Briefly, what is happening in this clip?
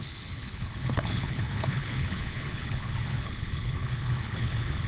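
Steady wind rushing and rumbling on the camera microphone, with cross-country skis hissing in groomed classic tracks during a fast downhill tuck.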